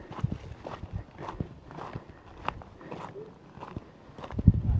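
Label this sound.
footsteps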